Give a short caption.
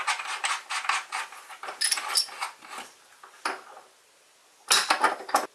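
Metal faucet parts clinking and scraping as a Kohler single-control kitchen faucet is put back together.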